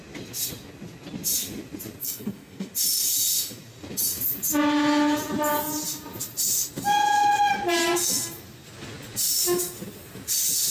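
A moving express train running along the track, with several separate horn blasts, one of them wavering in pitch, and gusts of wind on the microphone.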